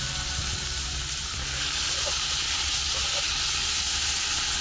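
Meat sizzling in a frying pan on a portable gas camping stove: a steady hiss that grows louder about one and a half seconds in, over a low steady rumble.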